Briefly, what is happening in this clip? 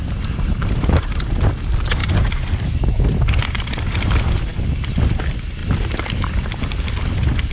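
Wind buffeting a helmet-mounted GoPro's microphone as an NS Define enduro mountain bike descends a dirt trail, with tyres on the ground and the bike clattering and rattling over bumps throughout.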